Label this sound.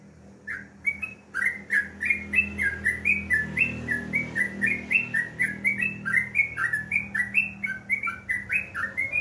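bulbul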